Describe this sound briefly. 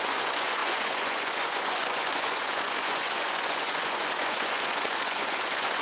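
Heavy rain falling, a steady, even hiss with no breaks.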